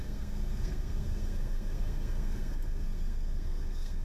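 A vehicle's engine running steadily: a loud, even low rumble with a faint steady hum over it.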